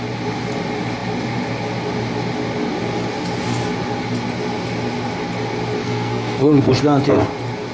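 A steady low mechanical hum, with a person speaking briefly near the end.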